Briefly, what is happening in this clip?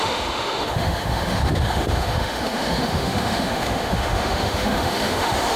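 Aster Gauge 1 live-steam model of the SBB E3/3 'Tigerli' tank locomotive running with its train of coaches. The sound is its small steam engine's exhaust and the wheels running on the rails, louder in the stretches where it passes close.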